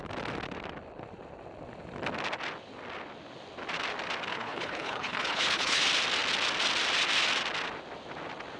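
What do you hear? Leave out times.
Wind buffeting the microphone in motorless paraglider flight.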